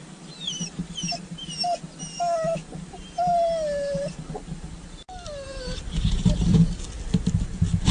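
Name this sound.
dog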